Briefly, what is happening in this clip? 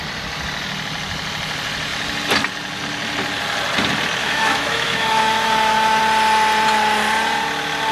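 John Deere 2038R compact tractor's diesel engine running under load as its backhoe digs mud. The engine's pitch goes up and down as the boom works.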